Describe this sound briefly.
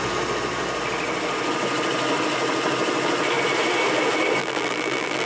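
Metal lathe running steadily while a cutting tool turns a taper on a metal shaft, fed by hand with the compound slide. A faint high whine from the cut comes and goes several times.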